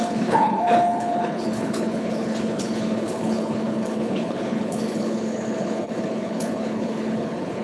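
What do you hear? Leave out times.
Steady hum inside an MTR M-train car standing at a platform.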